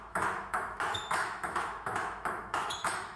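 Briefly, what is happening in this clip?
Table tennis ball in a fast practice rally.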